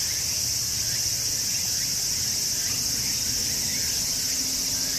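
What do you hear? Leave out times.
Dense insect chorus: a steady high-pitched shrill.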